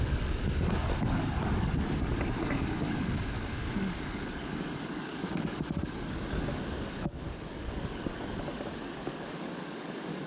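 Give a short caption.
Rushing water from a rocky creek cascade: a steady, noisy rush, with wind buffeting the microphone. A few sharp knocks stand out above it.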